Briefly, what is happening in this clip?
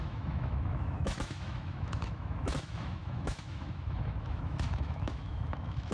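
Aerial fireworks shells bursting at close range: about a dozen sharp bangs at irregular spacing over a continuous low rumble.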